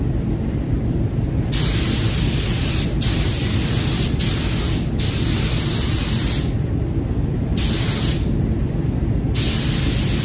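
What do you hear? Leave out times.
Tuba TH101AG gravity-feed spray gun hissing steadily with compressed air as it sprays clear coat onto a car bumper.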